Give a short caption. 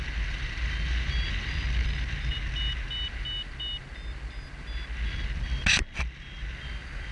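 Wind rushing over the GoPro's microphone during a paraglider flight, a steady low rumble with hiss.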